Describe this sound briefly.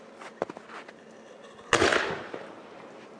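Brothers "American Chief" firework ball shell.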